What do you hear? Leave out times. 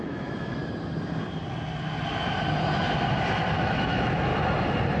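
Airliner's engines running as the plane passes: a rumble with a whine that grows louder and slowly drops in pitch.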